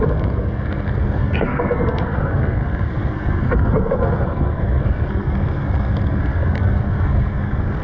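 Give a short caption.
Storm wind buffeting the microphone aboard a sailboat in heavy weather.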